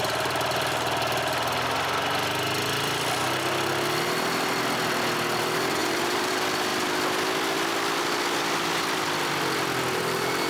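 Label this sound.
airplane engine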